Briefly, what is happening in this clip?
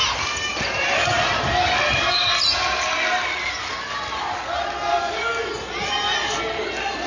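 Basketballs bouncing on a hardwood gym floor, repeated low thumps, under the chatter of players' and spectators' voices echoing in the gymnasium.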